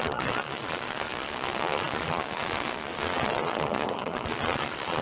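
Loud, continuous rushing noise with crackle, heard inside a car that is crashing off the road and tipping onto its side. It cuts off suddenly at the end.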